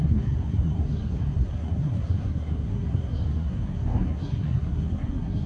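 Steady low outdoor rumble with a short, high, falling chirp repeating about once a second.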